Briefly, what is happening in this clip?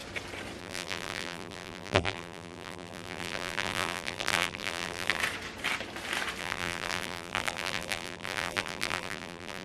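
Plastic packaging and bags crinkling and rustling as items are handled in a cardboard box, with a few sharp knocks now and then.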